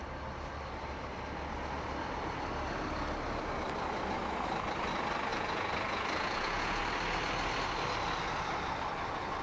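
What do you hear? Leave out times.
Large bus engine running as it pulls past.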